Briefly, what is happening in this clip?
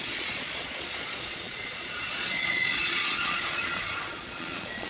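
Freight cars rolling past on a curve: a steady rumble and clatter of steel wheels on the rails, with high-pitched flange squeal from the wheels that comes and goes several times.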